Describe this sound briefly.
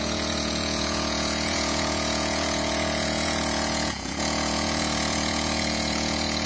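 Backpack-mounted 43 cc four-stroke engine of a flexible-shaft mini tiller running steadily at working speed while the tiller head digs soil.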